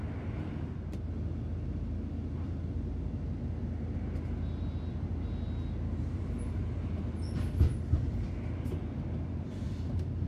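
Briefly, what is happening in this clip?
City bus engine and drivetrain running as the bus drives, heard from inside the bus.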